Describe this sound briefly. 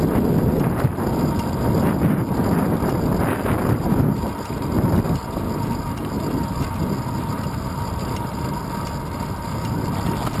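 Wind buffeting the microphone of a handlebar-mounted GoPro Hero 2 on a moving bicycle.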